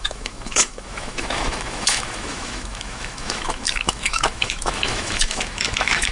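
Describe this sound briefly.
Close-up mouth sounds of eating spicy sea snails: sucking the meat from the shells and chewing, with many short wet clicks and smacks.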